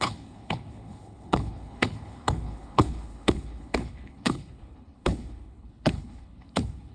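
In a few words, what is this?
branch on canvas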